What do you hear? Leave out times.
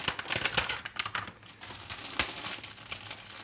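Plastic packaging bags crinkling and rustling as USB-C cables are pulled out of them.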